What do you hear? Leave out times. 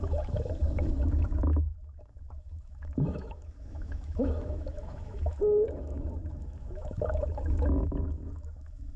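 Underwater sound heard through an action camera's waterproof housing.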